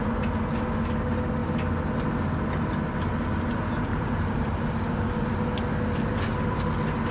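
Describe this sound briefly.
Fishing boat's engine running with a steady, even drone, and a few short sharp clicks and knocks now and then.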